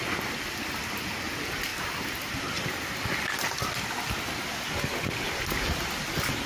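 Steady rain hiss with scattered sharp taps, the loudest about halfway through.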